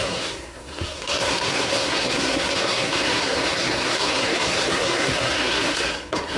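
Chef's Star manual hand-crank single-auger juicer crushing carrots as the crank turns and the plunger pushes them into the auger: a steady crunching, rasping grind. It lets up briefly about half a second in, and there is a sharp click near the end.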